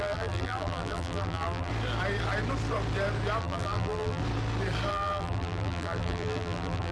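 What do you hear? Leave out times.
A man talking over a loud, steady low hum inside a light-rail train carriage.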